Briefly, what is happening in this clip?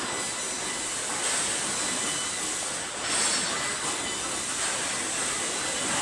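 Steady machinery din of a car assembly plant floor, with a few faint high whining tones, mixed with the rolling of a tour tram carrying the listener.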